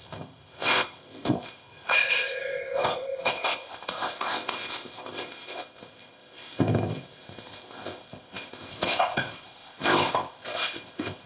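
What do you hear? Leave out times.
Manual tire changer being worked by hand: repeated metal clanks and knocks as the steel bead breaker and mount/demount bar are levered against the wheel rim, with the rubber tire scraping and sliding as its bead is pried off.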